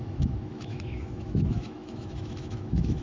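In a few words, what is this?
knife whittling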